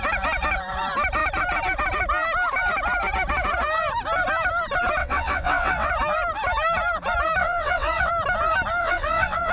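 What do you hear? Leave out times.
A dense chorus of snow geese calling, many high yelping honks overlapping without a break.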